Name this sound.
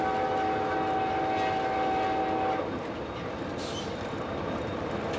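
train horn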